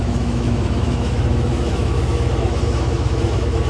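Steady low background hum and rumble with a few faint steady tones, unchanging throughout and with no speech.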